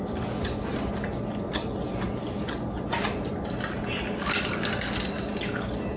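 Small clicks and taps of tableware at a meal, with one sharper clink about four seconds in as a glass of ice water is picked up. A steady low hum runs underneath.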